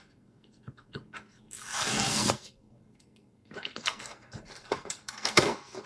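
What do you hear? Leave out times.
Cardboard packaging being handled and opened.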